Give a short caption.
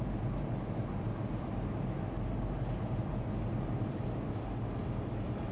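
Wind buffeting the microphone on a car ferry's deck, with a few knocks.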